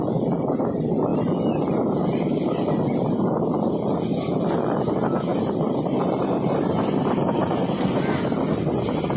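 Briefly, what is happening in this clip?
Steady wind buffeting the microphone, a dull continuous rumble, over small sea waves breaking on a sandy shore.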